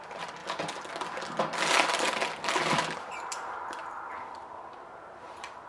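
Hog ring pliers and wire grid panels clicking and rattling as a hog ring is worked onto the panels. The clatter is loudest about one and a half to two and a half seconds in, then thins to a few light ticks.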